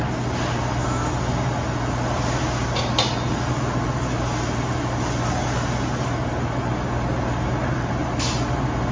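Steady rush and low hum of a commercial kitchen's ventilation, with two brief clicks, about two and a half seconds in and near the end, as mayonnaise is scraped from a cup into a stainless steel bowl.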